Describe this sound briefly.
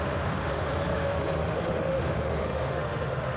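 Heavy trucks passing at speed on a motorway: a steady low rumble of engines and tyres.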